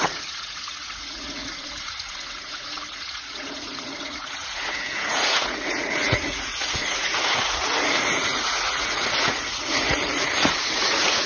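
Small woodland creek trickling over its bed, louder about halfway through, with a few faint knocks.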